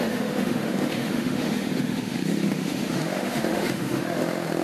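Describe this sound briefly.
Off-road motorcycle engines revving and labouring on a rocky hill climb. The revs are held low and blipped up and down.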